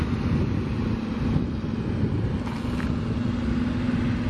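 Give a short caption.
McDonnell Douglas CF-18 Hornet's twin General Electric F404 jet engines running during its landing rollout.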